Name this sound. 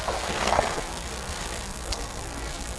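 stream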